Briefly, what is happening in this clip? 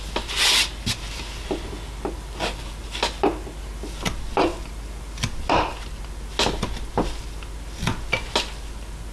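Flexcut roughing knife paring a block of basswood: irregular short cuts and snaps as chips come away, with a couple of longer scraping slices.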